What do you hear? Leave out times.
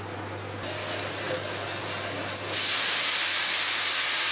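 Food sizzling on a hot steel teppanyaki griddle.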